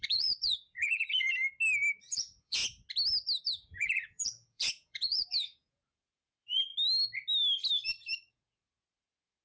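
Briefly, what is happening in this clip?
Oriental magpie-robin singing loud, varied whistled phrases broken by short pauses, mixed with sharp clicks.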